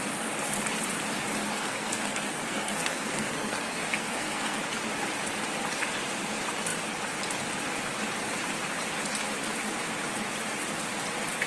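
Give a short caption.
Heavy rain falling on wet concrete paving: a steady hiss of drops splashing, with scattered sharper drop hits.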